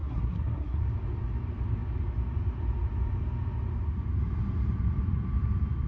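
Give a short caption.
Inside the cabin of the Sunrise Express sleeper train in motion.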